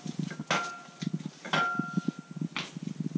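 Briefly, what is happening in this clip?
Steel clanks and clinks as a new brake disc on its hub is set down and shifted about on a hydraulic press's steel bed.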